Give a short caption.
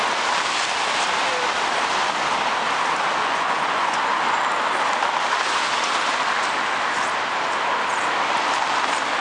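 Dense city-street traffic.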